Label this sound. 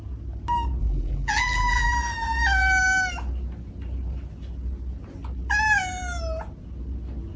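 cat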